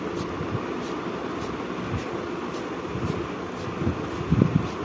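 Coloured pencil shading on paper over a steady fan-like hiss, with faint regular ticks about every half second and a few soft knocks a little before the end.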